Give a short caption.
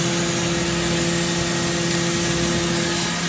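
Limestone grinding machine running steadily: an even hum with a rushing noise over it.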